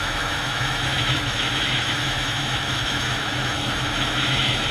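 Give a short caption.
Dual-sport motorcycle ridden at road speed: steady engine drone under loud wind noise.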